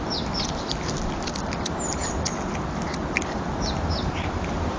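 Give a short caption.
Small birds chirping in short, scattered calls over a steady low background rumble.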